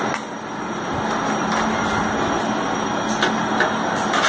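Steady background noise with a few light clicks and taps as a voltage stabilizer's control circuit board and its wires are handled: one click about a third of a second in, then a quick cluster near the end.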